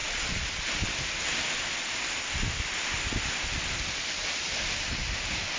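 Waterfall swollen with spring snowmelt runoff, a loud, steady rush of water pouring down rock close by. Low gusts of wind buffet the phone's microphone a few times.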